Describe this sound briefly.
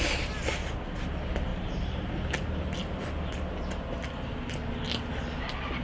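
A person eating close to the microphone: chewing and smacking mouthfuls of rice with cured pork and potato.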